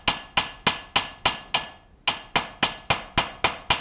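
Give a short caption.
Hammer blows on the steel of a Suzuki Wagon R's front wheel hub, each with a metallic ring.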